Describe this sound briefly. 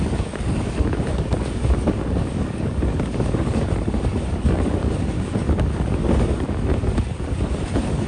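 Passenger train running at speed, heard from an open coach window: a steady, loud rush of wind buffeting the microphone mixed with the rumble of the wheels on the rails.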